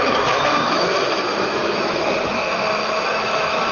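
Countertop electric blender running steadily with a motor whine, puréeing mango chunks with milk and sweetened condensed creamer into a smooth mango-milk juice.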